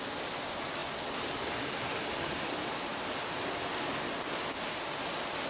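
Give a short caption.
Heavy thunderstorm rain pouring steadily, a dense even hiss.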